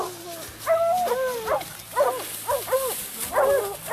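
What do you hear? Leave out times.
A pack of hunting hounds baying and barking at a leopard they have brought to bay, many overlapping calls in quick succession.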